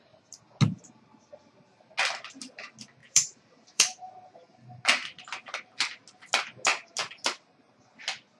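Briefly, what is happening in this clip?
Poker chips clacking against one another as a dealer stacks and sorts them on the table.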